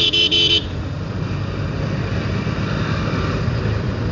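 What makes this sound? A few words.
motorcycle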